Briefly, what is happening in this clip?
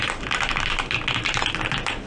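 Mechanical keyboard fitted with lubed Alpaca linear switches on an O-ring-mounted FR4 plate, with GeekArk keycaps, typed on quickly in a dense run of keystrokes.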